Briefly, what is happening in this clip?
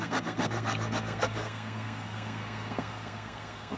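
A bare hacksaw blade, held in the hand, sawing into a small block of wood in quick short strokes, with brief pauses between runs.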